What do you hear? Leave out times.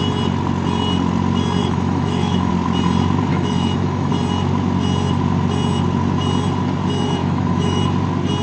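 JCB 3DX backhoe loader's diesel engine running steadily, with its reversing alarm beeping at an even pace over it.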